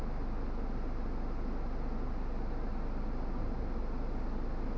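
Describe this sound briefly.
Four-wheel drive's engine idling steadily, heard from inside the cab, kept running while it winches a stalled vehicle up a sand hill.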